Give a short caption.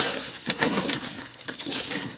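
Irregular clatter and clinking of small hard objects being handled and moved about, as when someone rummages through things looking for a tool.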